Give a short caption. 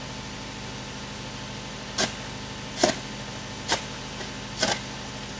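Irregular sharp scrapes and knocks, about fifteen in all, from a long-handled garden tool working sand and gravel. A steady low mechanical hum runs underneath.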